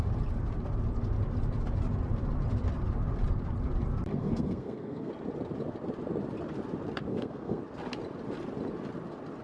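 A motorhome on the move, heard from inside the cab: a steady low engine and road rumble that drops away abruptly about four seconds in. A lighter rushing noise remains after it, with a couple of faint clicks.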